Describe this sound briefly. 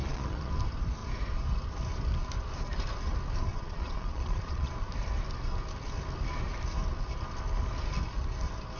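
Wind buffeting the microphone of a rider on a moving fixed-gear bicycle, a steady low rumble, with tyres rolling on pavement underneath.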